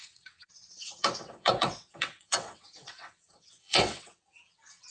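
A few light plastic clicks and knocks as small parts are handled, then one sharp, loud click about four seconds in as the rear camera's plastic wiring connector snaps home in the trunk-lid harness.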